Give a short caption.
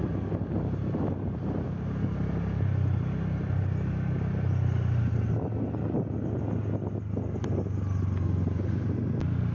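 Motorcycle engine running while riding, a steady low engine note that shifts in pitch a few times with changes in throttle.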